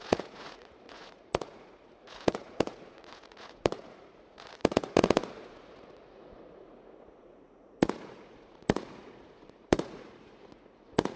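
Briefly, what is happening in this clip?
Fireworks shells bursting in a long string of sharp bangs, each trailing off in an echo.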